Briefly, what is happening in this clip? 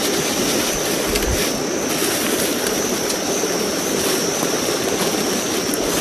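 A stream running steadily, with a continuous high insect drone over it and a few small clicks and taps.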